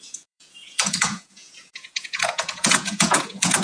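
Computer keyboard keys being typed: a few quick keystrokes about a second in, then a longer run of keystrokes from about two seconds in until near the end.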